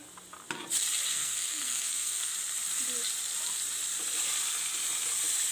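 Hot oil in a metal karai sizzling loudly as boiled bottle gourd greens and potato pieces are tipped in and stirred with a metal spatula. The sizzle starts suddenly about half a second in, after a few light clicks, and then holds steady.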